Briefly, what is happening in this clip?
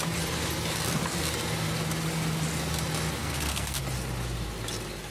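Off-road vehicle's engine running at low speed on a rough forest track, with the cab rattling and jolting over the ruts.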